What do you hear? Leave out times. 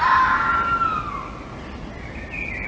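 Red fox screaming.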